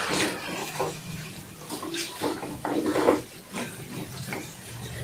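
Wooden spatula stirring a thick crab and potato curry in a clay pot: irregular soft scrapes and knocks against the earthenware, with wet sounds of the gravy. The curry is almost cooked.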